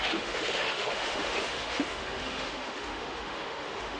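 Kenai River current rushing and rippling steadily, with a few small splashes near the start and a short knock about two seconds in.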